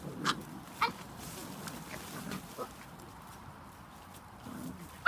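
Seven-week-old Spanish Water Dog puppies yipping as they play, with a couple of short high yips in the first second, softer calls after, and one loud yelp just before the end.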